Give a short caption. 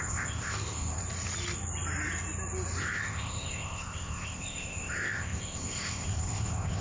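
Birds chirping and calling in short notes over a steady high-pitched insect drone, with a low hum underneath.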